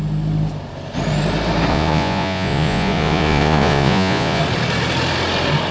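2023 Mercedes-Benz GLC SUV driving through a dirt off-road rut. A steady low engine hum is joined about a second in by the crunch and scrabble of tyres on loose dirt and gravel, loudest as it passes about three and a half seconds in. A faint high whine rises and dips above it.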